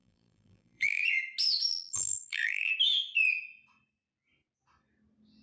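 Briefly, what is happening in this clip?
Chestnut-capped thrush (anis kembang) singing.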